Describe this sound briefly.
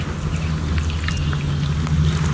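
Light rain pattering, scattered drops ticking on the kayak, jacket and water, over a low steady rumble.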